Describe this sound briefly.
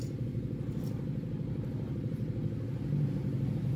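A steady low mechanical drone from a running engine, slightly throbbing.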